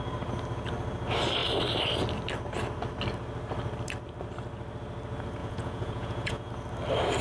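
Close-up eating sounds: biting into and chewing a braised pig trotter with rice. The loudest bite comes about a second in and another near the end, with small mouth clicks between.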